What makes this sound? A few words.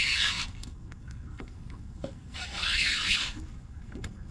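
fishing reel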